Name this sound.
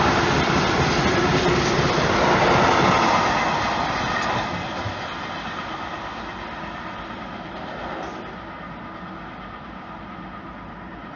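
freight train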